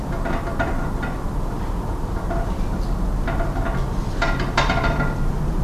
Antalgė, Lithuania, abandoned school 2nd floor
in the corridor of the 2nd floor of abandoned school